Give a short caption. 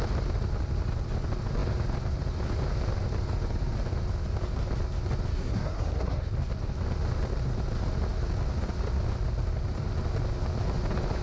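Bass boat's outboard motor running steadily while under way, a loud even drone with a heavy low rumble of wind and water underneath.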